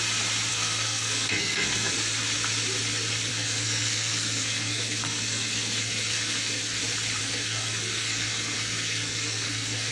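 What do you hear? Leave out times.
Breaded venison steaks frying in hot oil in a cast-iron Dutch oven: a steady sizzle, with a steady low hum underneath. Two sharp clicks.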